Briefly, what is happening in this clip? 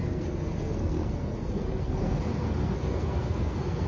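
LiAZ 5256 city bus heard from inside the cabin while driving: diesel engine and drivetrain running.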